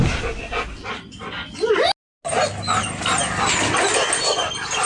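A German shepherd dog vocalising in short, repeated sounds, after a loud thump right at the start.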